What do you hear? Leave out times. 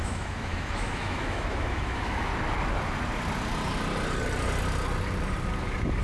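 Street traffic.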